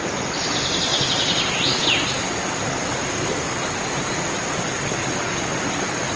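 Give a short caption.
Outdoor ambience with a steady rushing background of running stream water and a constant high insect drone.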